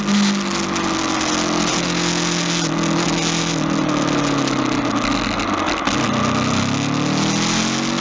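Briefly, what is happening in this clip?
Aprilia RSV4's V4 engine running at a steady cruise of about 100 km/h, with heavy wind rush on the microphone.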